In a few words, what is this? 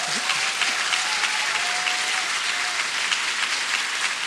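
applause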